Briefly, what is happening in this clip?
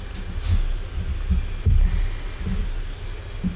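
Hands handling and turning a lump of clay on a tabletop: irregular dull low thuds and bumps.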